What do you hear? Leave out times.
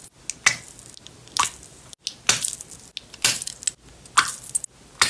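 Hands squeezing slime and slime-filled toys.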